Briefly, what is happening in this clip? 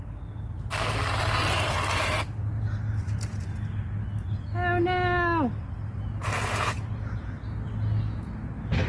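Battery-powered portable blender running with a low steady motor hum, broken by bursts of crushed ice and frozen strawberries rattling and grinding against the blades.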